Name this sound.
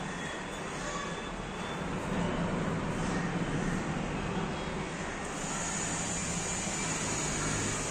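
traffic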